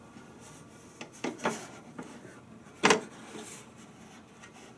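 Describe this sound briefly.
An electric contact grill with a plastic body being picked up and turned over in the hands: scattered knocks and short rattles.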